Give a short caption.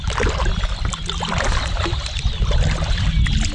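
Kayak paddle strokes: the double-bladed paddle dipping and pulling through the water with repeated splashes and water trickling off the blades, over a steady low rumble.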